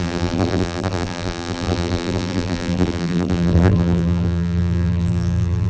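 Side-by-side UTV's engine running while driving over rough off-road ground, with rattling and knocks from the vehicle. The engine drone grows louder about three and a half seconds in.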